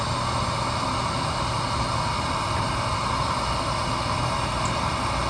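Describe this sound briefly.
Steady hiss of air flow and fans from a Finetech Fineplacer Core BGA placement and rework station.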